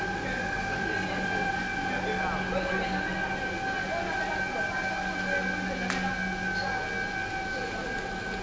Sandton, South Africa - on a Gautrain into Jozi...
sounds and voices on a Gautrain from Pretoria into Johannesburg Park Station...